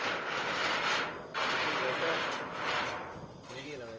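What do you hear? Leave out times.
A corrugated metal roofing sheet scraping and sliding over a wooden pole frame as it is hauled up, in two long noisy drags.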